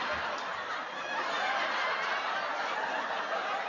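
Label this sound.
crowd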